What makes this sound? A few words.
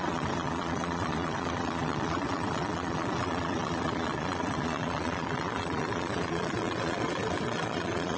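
truck engine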